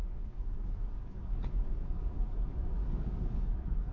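Steady low rumble of road and tyre noise inside the cabin of a moving 2024 Lucid Air Touring electric car, with one short click about one and a half seconds in.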